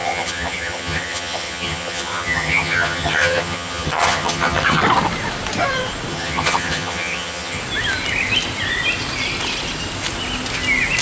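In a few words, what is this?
chicken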